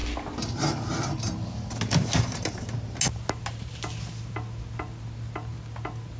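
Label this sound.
oven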